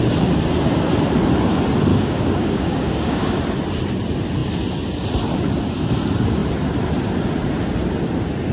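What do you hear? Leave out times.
Sea surf breaking and washing up a sandy beach in a steady, slowly swelling rush, with wind rumbling on the microphone.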